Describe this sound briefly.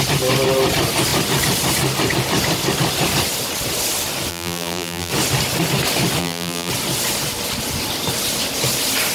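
A green plastic hand citrus juicer being worked over a lime: the lid is pressed and twisted down onto the ridged reamer, and the plastic grinds and clicks in quick rapid strokes.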